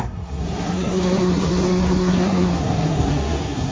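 A click, then a steady low motor hum with a slowly falling pitch, heard while an SUV with a dead battery is being jump-started from another car. The hum eases off near the end.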